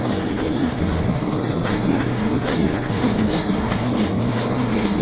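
Steady mechanical din of a rice bagging plant's inclined truck-loading slat conveyor running with jute sacks of rice, with a constant hum underneath.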